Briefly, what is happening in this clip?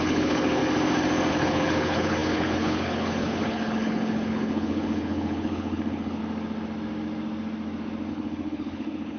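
Class 185 diesel multiple unit pulling away, its engines running hard under power with a faint high whine that slowly rises in pitch, the sound fading steadily as the train draws away.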